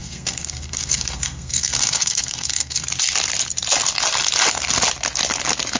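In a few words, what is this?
foil wrapper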